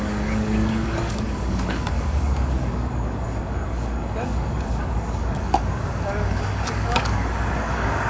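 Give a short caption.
Outdoor ambience by a parking lot: a steady low rumble of traffic and wind.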